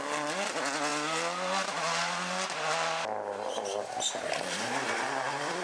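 A Citroën Xsara WRC rally car accelerating hard out of a hairpin, its engine note climbing and dropping through the gear changes. About three seconds in, the sound switches to a Ford Focus WRC accelerating through a bend, rising in pitch again as it goes up through the gears.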